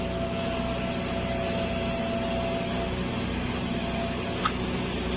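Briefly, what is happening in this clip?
Automatic girth welding machine running along a horizontal tank seam on a submerged-arc capping pass: a steady machine hum made of several held tones over a low, even pulsing.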